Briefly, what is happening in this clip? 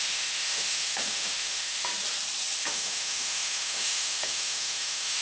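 Wooden spatula stirring soya chunks and potato pieces through a thick masala in a non-stick pan.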